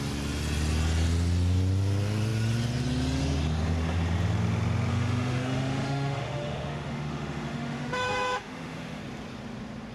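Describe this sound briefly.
Road traffic: a car's engine rises in pitch as it accelerates past, picking up again after a gear change.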